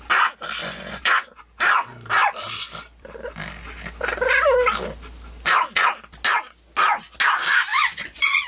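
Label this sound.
dog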